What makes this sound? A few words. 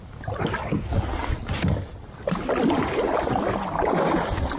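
kayak paddle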